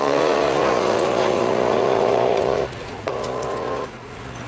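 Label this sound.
race car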